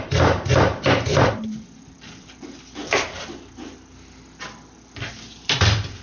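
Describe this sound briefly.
Kitchen knife chopping on a wooden cutting board.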